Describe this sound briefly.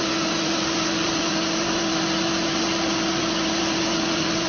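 Cook's band sawmill running under load as its blade cuts through a log: a steady machine drone with a steady humming tone.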